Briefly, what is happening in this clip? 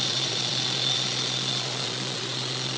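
Helicopter cabin noise in steady cruise: a constant low drone from the rotor and engine under a layer of rushing noise.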